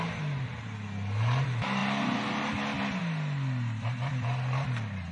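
Tubular off-road buggy engine revving up and down several times under load as it claws up a muddy slope, with a rush of churning tyres and flung mud mid-way.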